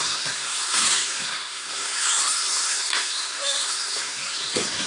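Several 2WD R/C buggies racing on an indoor track, their electric motors whining high and rising and falling in pitch as they accelerate and brake. A few sharp knocks cut through the whine.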